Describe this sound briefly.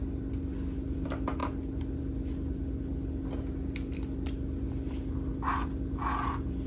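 Acrylic paint marker drawing on kraft paper.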